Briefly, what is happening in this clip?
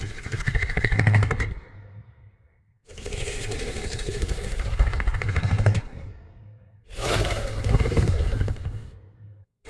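Sound-designed recreation of Carnotaurus vocalizations.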